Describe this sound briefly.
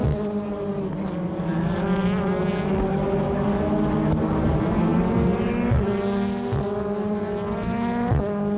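A stream of BTCC touring cars accelerating past one after another, their turbocharged four-cylinder race engines rising in pitch and dropping at each upshift. The runs overlap over a steady drone from the rest of the field.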